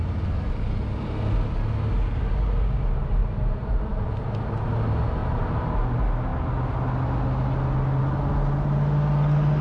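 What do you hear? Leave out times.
Fat-tire e-bike under way: a steady motor and tire hum over road and wind noise.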